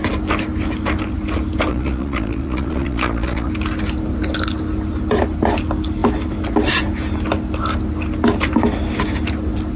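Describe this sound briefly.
Chopsticks clicking and scraping against a plastic takeout tray while the last grains of rice are picked up, with quiet chewing. The sharp clicks come in two scattered clusters, over a steady low hum.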